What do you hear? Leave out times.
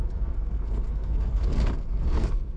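Pajero motorhome driving: a steady low rumble of engine and road.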